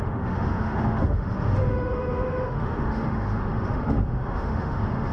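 Steady road rumble of a car driving on a wet highway, heard from inside the car, with a single car horn blast just under a second long about two seconds in.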